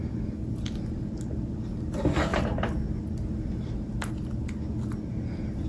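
Wooden spoon scooping chunky tomato salsa out of a skillet and spooning it onto crisp fried tortillas: faint soft scrapes and wet plops, with one sharp knock of the spoon against the pan near the end, over a faint steady low hum.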